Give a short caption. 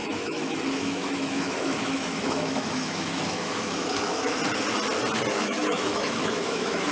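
Märklin HO model train running past on its track: a steady electric-motor whirr with the rattle and small clicks of metal wheels over the rails.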